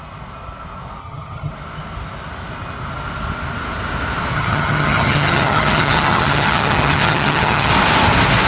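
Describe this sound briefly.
Kintetsu 23000 series Ise-Shima Liner limited-express electric train passing through the station without stopping.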